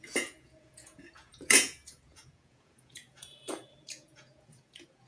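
Eating rice and curry by hand: a scatter of short, wet smacking and chewing sounds as fingers work the food and lift it to the mouth. The loudest comes a little under two seconds in.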